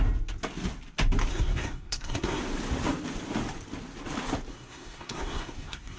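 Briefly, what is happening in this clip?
Hands rummaging through a bag of discarded computer parts and cords: the bag rustling, with hard plastic and metal parts knocking and clattering against each other.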